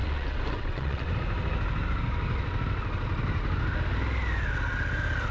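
Harley-Davidson Pan America's Revolution Max 1250 V-twin engine running as the motorcycle is ridden off-road, a steady low rumble.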